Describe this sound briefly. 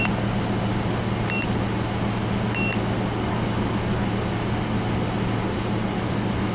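Topdon OBDCAN Plus handheld scan tool beeping briefly each time a button is pressed, about nine short high beeps at irregular intervals, over a steady low hum from the idling engine.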